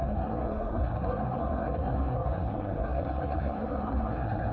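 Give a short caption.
Yamaha TD1B racing motorcycle's two-stroke twin running at speed on track.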